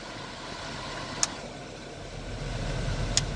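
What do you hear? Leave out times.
Cabin of a 1988 Toyota Celica.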